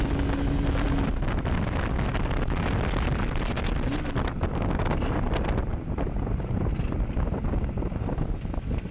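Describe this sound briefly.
Yamaha RD350's two-stroke parallel-twin engine running while the bike is ridden.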